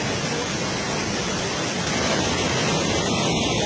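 Rushing floodwater of a swollen, muddy river: a steady noise that grows a little louder about two seconds in.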